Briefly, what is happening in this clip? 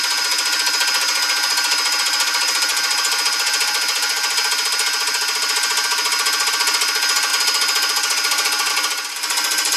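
Milling machine running a slitting saw through a steel lathe banjo, cutting its clamping slot: a steady mechanical whir with a dense, high ringing from the saw teeth in the steel.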